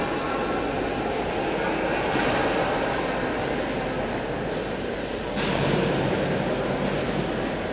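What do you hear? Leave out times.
Indistinct background chatter of people in an ice rink hall, over a steady low hum.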